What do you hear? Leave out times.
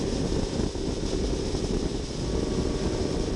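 Steady wind rush over an exterior GoPro on a moving Audi R8 at freeway speed, with a faint engine drone that drifts slightly in pitch underneath.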